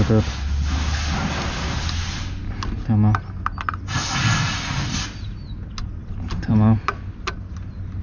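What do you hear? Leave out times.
Socket ratchet clicking in stretches of rapid strokes as bolts on a Ford Transit's water pump pulley are turned, the pulley held against a wedged screwdriver.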